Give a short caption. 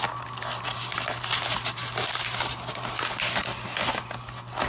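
Blind-box toy packaging being opened by hand: the wrapper crinkles and tears in a steady stream of irregular crackles.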